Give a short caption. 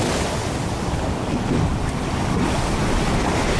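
Sea waves breaking and washing against rocks.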